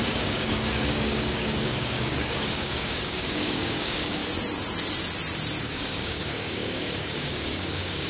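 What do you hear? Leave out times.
Gravity-feed paint spray gun hissing steadily as it sprays car paint.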